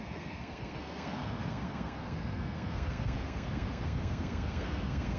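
Large ocean waves breaking on a sandy beach, a continuous roaring wash of surf that swells about one and a half seconds in. Wind buffets the microphone throughout.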